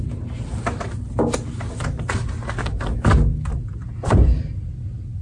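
Knocks and thuds from a window screen and window sash being handled: a knock at the start, a few lighter clicks, then two heavier thuds about three and four seconds in, the second the loudest.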